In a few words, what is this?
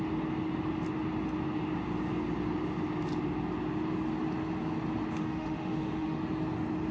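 engine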